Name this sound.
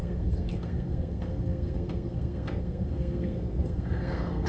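eating utensils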